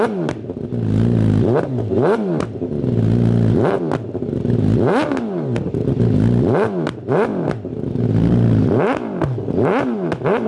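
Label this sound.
motorcycle exhaust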